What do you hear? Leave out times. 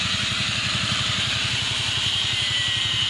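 Electric angle grinder cutting metal, a steady high grinding hiss with a faint motor whine. A low, rapid, even pulsing runs underneath.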